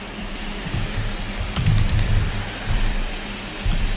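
Typing on a computer keyboard: two short runs of keystrokes around the middle, entering a word.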